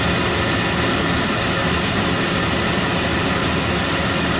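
Steady drone inside a stationary armoured military vehicle, its engine running.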